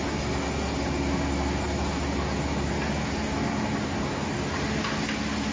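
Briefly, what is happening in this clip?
Mitsubishi sheetfed offset printing press running: a steady mechanical drone with a low hum.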